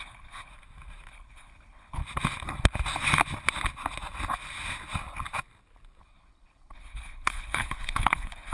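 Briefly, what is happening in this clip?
Muffled rustling, bumping and crunching from a GoPro mounted on a dog's back as the dog moves through snow, heard through the camera housing.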